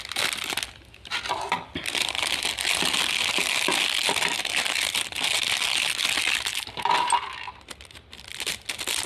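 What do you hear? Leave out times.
A foil snack packet crinkling and rustling as it is cut open with scissors and emptied.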